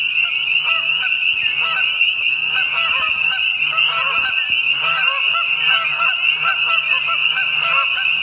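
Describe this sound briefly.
Dense chorus of spring peepers, a steady high peeping.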